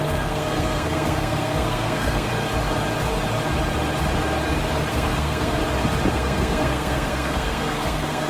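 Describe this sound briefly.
Steady machine hum of a woodworking shop.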